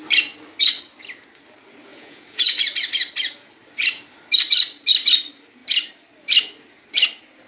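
Pet budgerigars chirping: short, sharp high chirps, a quick run of them about two and a half seconds in, then single and paired chirps at an even pace of roughly one every two-thirds of a second.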